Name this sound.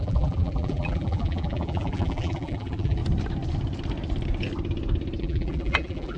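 boat engine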